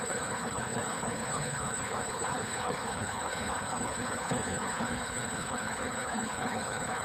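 A PVC spiral suction hose extrusion line running: a steady, even machine noise with a thin, high, constant whine.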